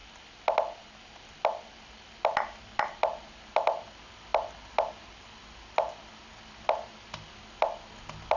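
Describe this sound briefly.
The Lichess move sound, a short wooden plop played for each chess move, in a fast run of about sixteen as a blitz opening is played quickly.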